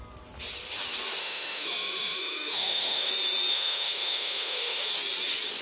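Electric drill boring a hole through an old white mahogany fence post. It starts about half a second in, runs steadily with a high whine, and stops near the end.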